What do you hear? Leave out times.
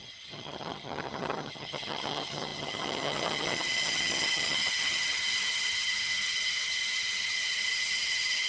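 F-15E Strike Eagle's twin jet engines running on the ramp, a steady high-pitched whine made of several held tones.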